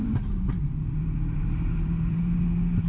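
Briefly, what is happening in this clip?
Audi S3-replica's turbocharged 1.8-litre four-cylinder engine pulling away through the gears, heard from inside the car.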